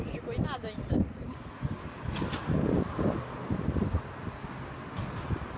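Brief, indistinct voices over a steady background hum.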